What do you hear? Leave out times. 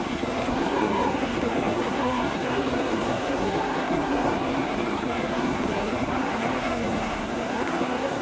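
MBB Bo 105 twin-turbine air ambulance helicopter running on the ground with its main and tail rotors turning: a steady engine and rotor noise with a thin, constant high whine.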